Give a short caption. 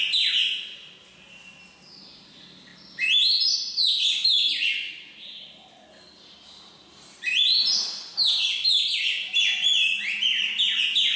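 Oriental magpie-robin singing: three long bursts of rapid, loud whistled notes, most of them quick falling sweeps, with short pauses between the bursts.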